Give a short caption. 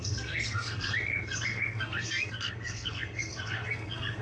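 Cockatiel chick begging in the nest box.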